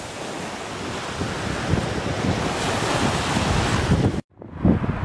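Small waves breaking and washing up on the shore, with wind buffeting the microphone. The sound cuts off abruptly about four seconds in and is followed by quieter wind.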